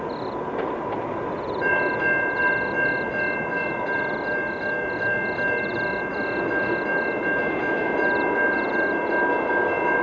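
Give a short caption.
SCT freight train led by two diesel locomotives, CSR007 and SCT006, approaching.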